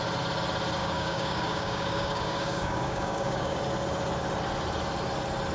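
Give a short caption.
Trailer-mounted double-vacuum-chamber transformer oil purifier running, its electric motors and pumps giving a steady mechanical hum with a held tone. The machine is working through vacuum dehydration, degassing and oil circulation.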